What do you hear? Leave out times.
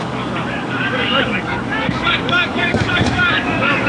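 Players shouting and calling to each other across an open football pitch, at a distance, with wind rumbling on the microphone.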